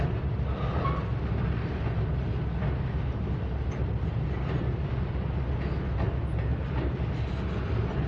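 Freight train of covered hopper cars rolling across a steel truss trestle: a steady low rumble of wheels on rail and bridge, with faint clicks now and then.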